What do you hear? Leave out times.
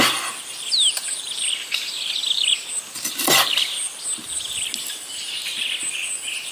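Cleaver chopping through a duck's feet on a wooden cutting board.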